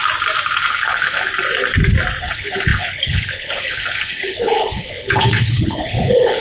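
A thin stream from a kitchen tap runs into a hollow pitcher-plant pitcher held under it, rinsing it out, and spills into a steel sink. Dull thumps of handling come about two seconds in and again near five and a half seconds.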